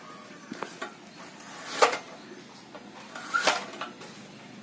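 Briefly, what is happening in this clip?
Hand-operated lever vegetable cutter with a high-carbon steel blade chopping through chayote.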